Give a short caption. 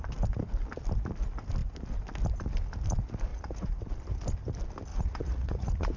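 Horse's hooves striking a sandy dirt trail in a steady, continuous run of hoofbeats, over a heavy low rumble.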